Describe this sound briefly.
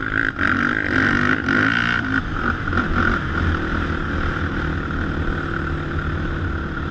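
Sport quad's single-cylinder four-stroke engine, ridden along a dirt trail, revving up and down as the throttle opens and closes, with occasional knocks and rattles from the bumps.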